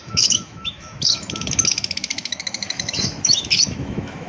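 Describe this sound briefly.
Caged lovebirds chattering: dense, overlapping high-pitched chirps and rapid trills, almost continuous with a couple of short lulls.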